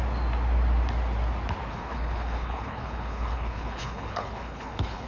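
Basketball bouncing on an outdoor asphalt court: two dribble bounces in the first two seconds, then a louder, sharp single hit about five seconds in, after a shot. All of it is over a steady low rumble.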